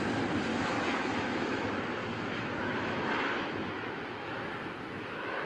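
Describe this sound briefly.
Airbus A380's four jet engines at takeoff power.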